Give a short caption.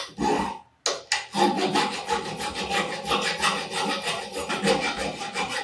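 Hand tool rasping on the rusted metal of an old coffee grinder: a few separate strokes.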